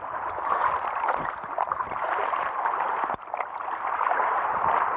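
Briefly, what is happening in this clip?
Underwater sound from a freediving spearfishing film.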